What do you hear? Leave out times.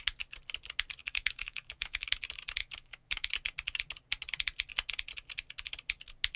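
Continuous fast typing on a GMMK Pro keyboard with Glorious Raptor clicky switches and Glorious Polychroma keycaps.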